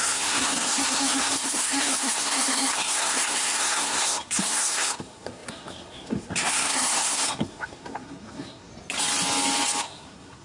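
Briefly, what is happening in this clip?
Small electric pressure washer running, its motor humming under the hiss of the water jet hitting the inside of a plastic washing-machine tub.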